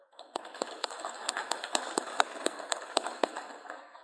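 Audience applauding, beginning a moment in, with many individual hand claps heard through it, and dying away near the end.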